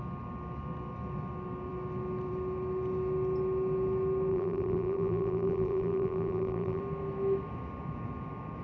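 Meitetsu 2000-series μSKY electric train running, heard from inside: a steady low rumble with constant electric whines, one of which swells about a second in, holds one pitch, and cuts off about a second and a half before the end.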